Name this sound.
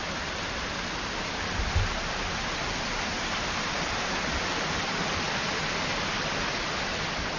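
rushing noise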